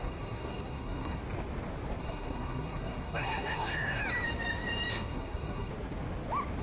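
A distant high-pitched voice calling out: a run of rising-and-falling cries lasting about two seconds near the middle, then one short rising call near the end, over a steady faint hiss.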